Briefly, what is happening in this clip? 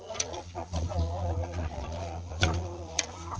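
Chickens clucking on and off, with a few sharp clicks.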